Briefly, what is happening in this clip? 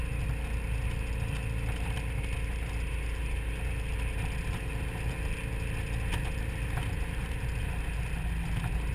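2003 SVT Mustang Cobra's supercharged 4.6-litre V8 cruising at steady freeway speed, heard from the open-top cabin under heavy wind and road noise.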